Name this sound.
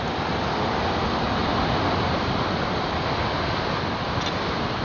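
surf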